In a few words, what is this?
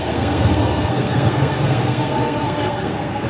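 vehicle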